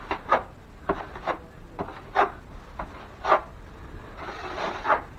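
A damp sponge wiping setting quick-set joint compound (hot mud) along a metal corner bead, feathering the edges. It comes as about a dozen short rubbing strokes at irregular intervals.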